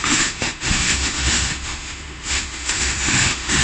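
Bubble wrap crinkling and rustling in irregular bursts as hands pull it off a packed item, with a few sharp crackles.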